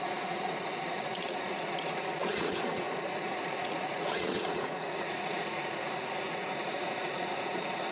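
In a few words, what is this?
lawnmower engine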